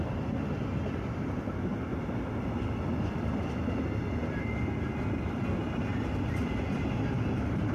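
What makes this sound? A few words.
freight train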